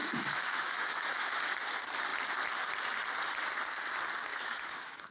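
Audience applauding with many overlapping claps, which cut off suddenly about four and a half seconds in.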